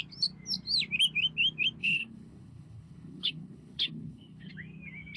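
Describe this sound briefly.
Oriental magpie-robin (kacer) singing energetically: a varied string of loud whistles, sharp notes and several fast rattling trill phrases, over a faint low hum.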